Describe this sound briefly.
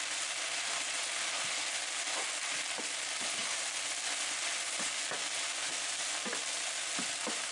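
Sliced okra with shrimp sizzling in an uncovered frying pan: a steady frying hiss, with scattered short knocks and scrapes of a spoon against the pan as it is stirred.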